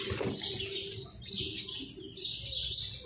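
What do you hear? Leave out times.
Rabbits feeding on grass and dry leaves, giving repeated crisp rustling and light crunching with a few small clicks.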